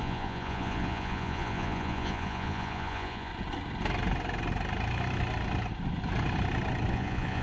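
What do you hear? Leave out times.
Swaraj diesel tractor engine running under heavy load as it pulls a fully loaded sand trolley slowly through mud, with occasional sharp clicks.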